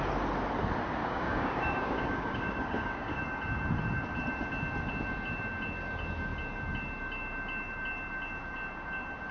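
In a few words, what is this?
crossing bell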